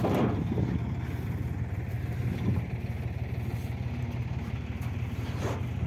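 Tractor engine running steadily while it pulls the bale-loading machine and trailer, with a short loud burst of noise about a third of a second in.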